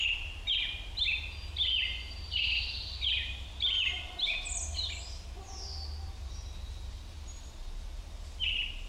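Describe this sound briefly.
Songbirds singing in the trees: runs of quick, high chirps.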